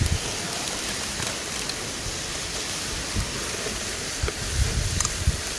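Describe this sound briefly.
Ground pork frying in a pan over a wood fire, a steady sizzle as it is stirred.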